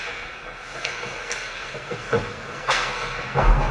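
Ice hockey play close to the net: sharp clacks of sticks and puck on the ice, with the hiss of skate blades scraping. A low thump comes about three and a half seconds in as a player skates right past.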